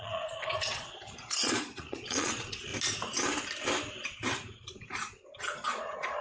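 Ridged Bingo potato chips being bitten and chewed close to the microphone: a run of sharp, brittle crunches, the loudest just before one and a half seconds in and at about two and a half seconds in.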